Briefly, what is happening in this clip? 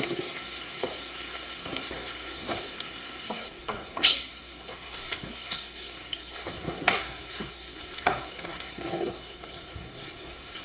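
Bacon and chunks of duck breast sizzling and crackling in bacon grease in a frying pan.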